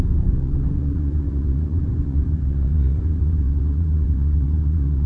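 A low, steady hum with no sudden sounds.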